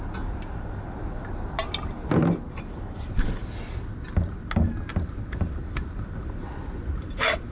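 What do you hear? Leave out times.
Scattered knocks, clinks and scrapes of kitchen handling on a wooden chopping board: a glass oil bottle and a metal spatula being picked up, set down and worked around tuna burger patties.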